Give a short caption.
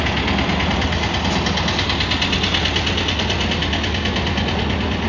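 Engine idling steadily with a fast, even beat.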